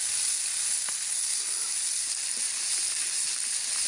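Food sizzling over a campfire: a steady hiss with a few faint clicks.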